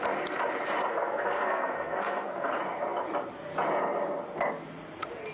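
The plastic strap-roll disc of a strapping machine being handled and turned on its hub: continuous clattering with many sharp clicks. A thin steady high tone joins about halfway through.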